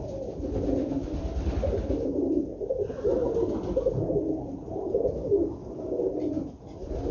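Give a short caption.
A flock of Alföldi-Körösi tumbler pigeons cooing, many low, wavering coos overlapping without a break.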